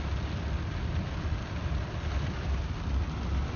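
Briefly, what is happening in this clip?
Steady in-cabin rumble of a vehicle driving through floodwater over the road, with a constant hiss of water and rain.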